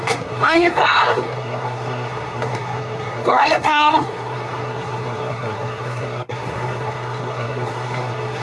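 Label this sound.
hum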